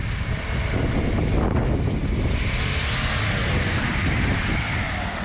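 Land Rover 4x4 driving on an off-road trail: the engine runs under heavy wind buffeting on the microphone, and a hiss swells about halfway through.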